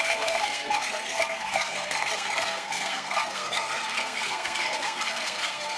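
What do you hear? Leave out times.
Dense, steady metallic jingling and clinking, like many small metal jingles or bells shaken at once by moving dancers.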